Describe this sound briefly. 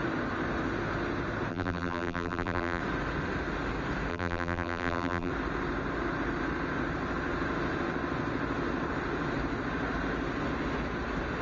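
Steady drone of a car driving at road speed, heard inside the cabin: engine and tyre noise.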